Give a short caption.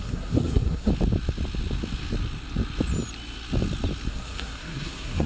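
Ford 7610 tractor's four-cylinder diesel engine pulling a three-furrow plough under load, with an uneven, gusty rumble of wind on the microphone.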